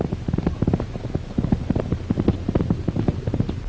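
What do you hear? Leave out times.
A horse galloping.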